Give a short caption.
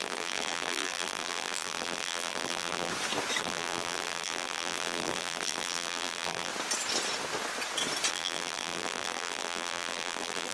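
Steady, fairly loud rain falling, with many sharp individual drops ticking on nearby surfaces.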